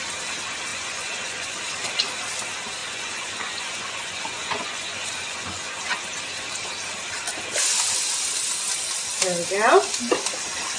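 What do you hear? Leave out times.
Pork strips sizzling in a frying pan, a faint, even hiss.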